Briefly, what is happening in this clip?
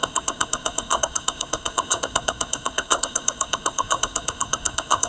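Grand Seiko T0 Constant-force Tourbillon movement ticking at 28,800 vibrations an hour, a fast, even run of ticks.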